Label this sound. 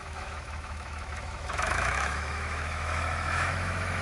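tractor engine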